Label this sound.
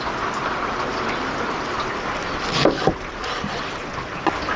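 lemon squeezer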